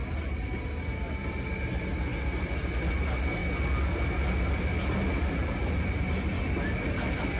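Railway passenger coaches rolling past at close range: a loud, steady rumble of wheels on rail with a thin, steady high-pitched whine over it.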